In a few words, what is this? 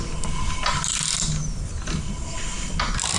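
ratchet wrench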